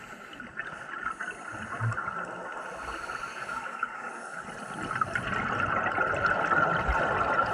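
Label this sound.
scuba regulator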